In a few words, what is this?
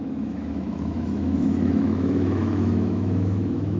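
vehicle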